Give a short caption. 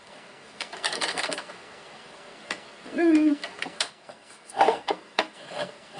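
Plastic road barricade lamp being handled and reseated on its battery box: a series of sharp plastic clicks and knocks with a few short scraping rubs in between, as the lamp head is pushed and clipped back into place to restore its electrical contact.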